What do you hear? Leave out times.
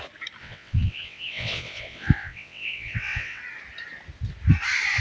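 Water buffaloes feeding on chopped green fodder at a trough: scattered short low thuds and munching.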